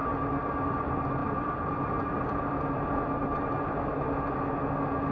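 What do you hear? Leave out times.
A vehicle engine running steadily at an even speed, with a constant hum and noise and no change in pitch.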